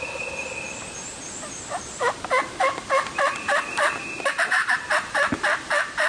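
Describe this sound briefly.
Turkey calling.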